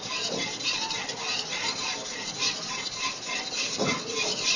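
Steel kitchen-knife blade stroked quickly back and forth on a wet Carborundum (silicon carbide) sharpening stone, an even run of light scraping hisses, several strokes a second. Light pressure polishing of the edge in the final refining stage.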